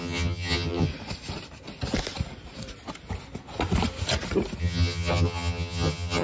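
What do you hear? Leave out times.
Cardboard box and hand puppets being handled: scattered knocks, bumps and rustling.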